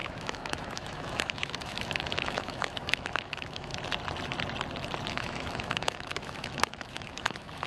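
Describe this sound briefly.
Wind buffeting the microphone in a low, uneven rumble, with rain drops ticking sharply and irregularly on something close by.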